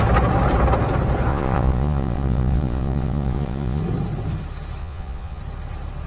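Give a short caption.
An automatic car wash machine heard from inside the car's cabin.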